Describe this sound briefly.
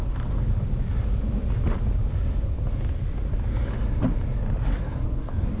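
Mountain bike rolling over a dirt trail at speed, with wind buffeting the microphone in a steady low rumble and a few short clicks and rattles from the bike and tyres.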